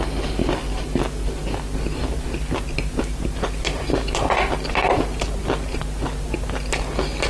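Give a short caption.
Close-miked chewing of dry chatpate, a crunchy Nepali snack, with sharp crunches at irregular intervals as spoonfuls are bitten and chewed.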